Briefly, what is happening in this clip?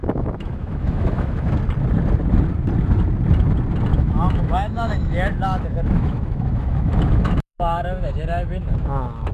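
A vehicle driving on a rough gravel road: a steady low rumble of engine and tyres, with frequent knocks and rattles from the body jolting over stones, heard from inside the cabin.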